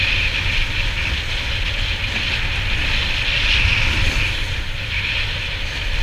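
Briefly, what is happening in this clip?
Wind buffeting the microphone of a snowboarder's action camera as it rides downhill, with the steady hiss of the snowboard sliding over packed snow.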